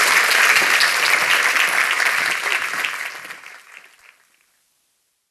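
Audience applauding, a dense clatter of many hands clapping that fades out about three and a half seconds in, leaving silence.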